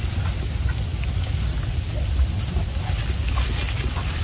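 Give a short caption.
A steady, high-pitched insect drone over a constant low rumble, with a few faint ticks.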